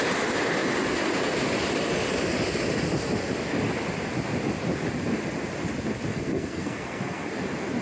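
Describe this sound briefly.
River rapids.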